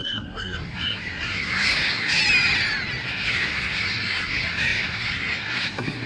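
A flock of birds calling: a few separate rising-and-falling calls at first, then a dense chorus of many overlapping calls. Near the end, a few footsteps thump on wooden boards.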